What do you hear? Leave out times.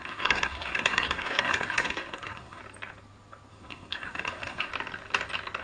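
Clear acrylic plastic gears meshing and clattering in a small electric-motor-driven gear and belt drive model. Two shorter rattling spells come first.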